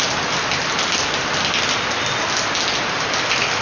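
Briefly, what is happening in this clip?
Steady rain falling on a wet concrete roof terrace and its puddles, a continuous hiss dotted with the ticks of individual drops.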